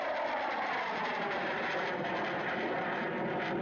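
Polish Air Force MiG-29's twin Klimov RD-33 turbofan engines running loud as the jet flies past overhead. It is a dense, steady jet noise whose pitch slowly falls as the aircraft moves away.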